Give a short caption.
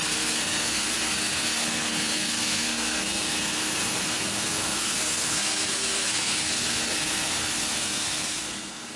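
Knife-workshop machinery running.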